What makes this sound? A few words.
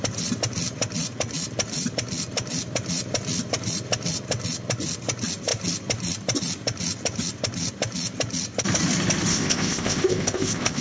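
stationary engine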